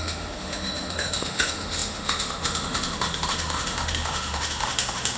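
A metal spoon stirring a glass of milk, with faint, rapid, repeated clinks against the glass.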